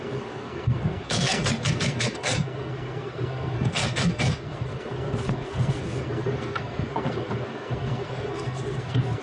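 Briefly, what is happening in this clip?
A drill scratching spots through the polyurethane finish on a drawer front, roughening it so dots of glue will hold.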